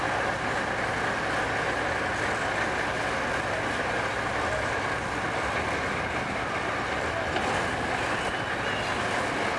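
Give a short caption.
T-72 tank's V12 diesel engine running as the tank moves slowly and turns on pavement, with the tracks rolling.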